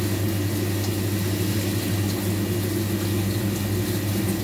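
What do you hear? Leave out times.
Old washing machine running, a steady deep motor hum over a constant whir, unchanging throughout.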